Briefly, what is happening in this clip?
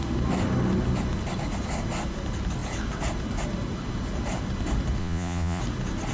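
Pencil writing on a paper workbook page: faint, irregular scratching strokes.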